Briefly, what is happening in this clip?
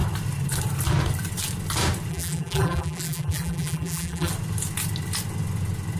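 Hands kneading soft whole-wheat roti dough in a steel tray.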